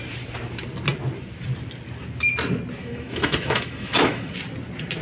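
Metal key with a plastic fob clinking and scraping at a hotel room door lock: a string of small metallic clicks and jingles, then a louder click about four seconds in as the lock works.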